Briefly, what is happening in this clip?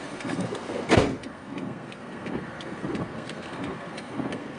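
Handling noises inside a stopped car: rustling and light clicks.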